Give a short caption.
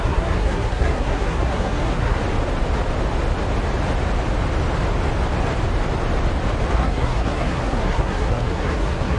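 Rocky forest stream rushing over boulders in small cascades: a steady, loud rush of water with a strong low rumble.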